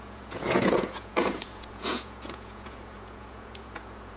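Handling noise from a plastic RC truck body and a vinyl decal being pressed onto it: a rustle about a second in, a sharp click just after, then a brief crinkle, with faint ticks later.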